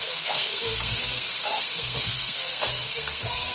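Bacon pieces sizzling in a hot enamelled Dutch oven as the fat renders, a steady hiss, with a spatula stirring and scraping them around the pot.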